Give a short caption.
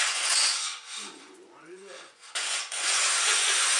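Electric drill spinning a cylinder hone in a Ford 8N engine block's cylinder bore, the oiled hone stones scraping the wall.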